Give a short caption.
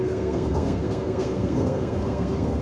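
Train running noise heard from inside a moving carriage: a steady rumble with wheels clicking over rail joints.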